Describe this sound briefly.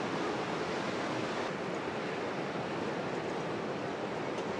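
Ocean surf breaking on a sandy beach: a steady, continuous wash of noise without breaks, with a few faint distant voices.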